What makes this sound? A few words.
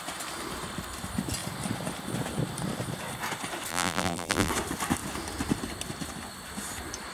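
horse hooves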